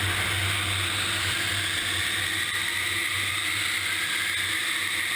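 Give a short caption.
Landing roll of a large jet aircraft heard from beside its landing gear: a loud, steady rush of tyre and wind noise under a low hum.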